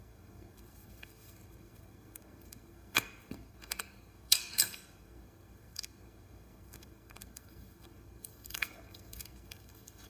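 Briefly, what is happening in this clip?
Hands handling slime and clay in a tray of slime topped with foam beads and sequins: a few short crackles and clicks.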